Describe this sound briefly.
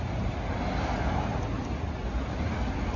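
Cars passing on a city street: a steady rush of tyres and engines.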